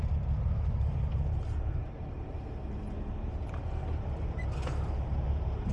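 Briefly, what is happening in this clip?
Semi-truck's diesel engine running at low speed, heard from inside the cab, as the trailer's tandem axles are slid.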